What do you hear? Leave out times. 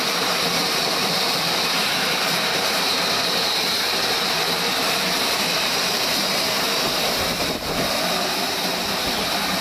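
Horizontal band sawmill running, its band blade cutting lengthwise through a large log with a steady, even, high-edged noise.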